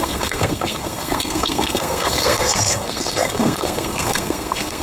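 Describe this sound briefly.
Eating sounds from a seafood stew: chewing and biting, with irregular clicks of chopsticks, a ladle and shellfish shells against the iron cauldron-lid pan.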